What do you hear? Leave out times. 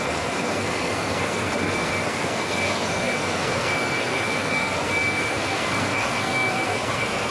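Circular-saw sawmill line running: saw motors and chain feed conveyor make a steady roar with a constant high whine.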